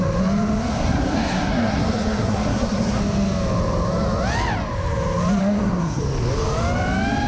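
FPV quadcopter's brushless motors and propellers whining, the pitch rising and falling with the throttle, with a sharp spike about four seconds in and a long climb near the end.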